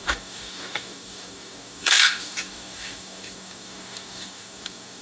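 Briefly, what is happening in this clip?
Metal clicks from a NuTone door chime base as its stuck solenoid plungers are worked out of their bores.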